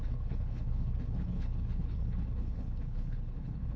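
A fishing boat's engine idling steadily, a constant low rumble with a fine even pulse.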